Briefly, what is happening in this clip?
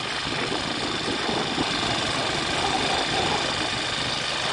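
A dinghy's small outboard motor running steadily while under way across the water.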